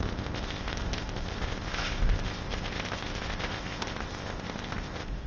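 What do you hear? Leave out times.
Water pattering and splashing.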